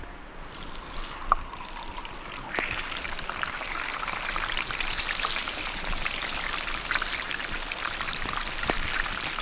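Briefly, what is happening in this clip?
Hot frying oil sizzling and crackling with many fine spatters as food goes in, a sign the oil is hot enough to fry.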